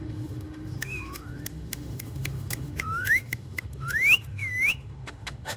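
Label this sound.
parakeet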